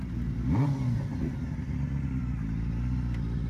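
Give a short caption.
Two sport motorcycle engines revving.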